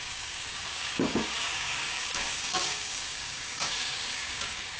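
Stir-fry vegetables and chicken sizzling in a hot stainless steel pan, a splash of water just added. A metal spatula knocks and scrapes against the pan about six times as the food is stirred.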